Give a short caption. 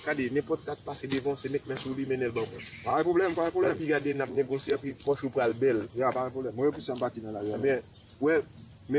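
Insects singing one steady high-pitched note without a break, under a man's voice talking on and off.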